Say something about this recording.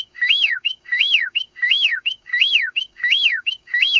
Sound effects > Animals
TOONAnml-Blue Snowball Microphone, CU Whipporwill Nicholas Judy TDC
A whippoorwill. Human imitation.